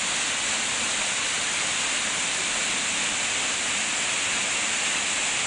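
Waterfall rushing steadily, a tall fall of water pouring down a rock face.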